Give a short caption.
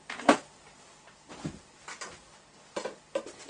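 Objects being picked up and moved on a workshop shelf: irregular clunks, clicks and rustles of handling.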